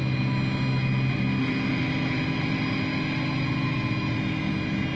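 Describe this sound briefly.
Electric guitar through an amplifier and effects pedals, holding a steady droning chord.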